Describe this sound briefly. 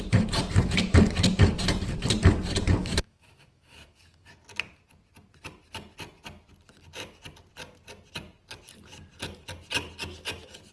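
Small metal plough plane cutting a groove along the edge of a hardwood strip.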